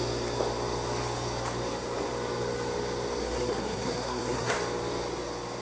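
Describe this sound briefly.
Low, steady electrical hum of a quiet room, with a few faint ticks scattered through it.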